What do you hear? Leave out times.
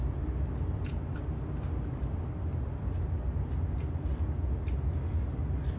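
Chewing a bitten cucumber, heard as scattered sharp crunching clicks, over a steady low rumble.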